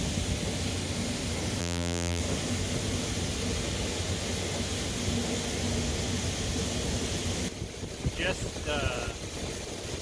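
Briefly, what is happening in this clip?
Grain auger running and wheat pouring from its spout into a grain trailer: a steady rushing noise with a low hum underneath.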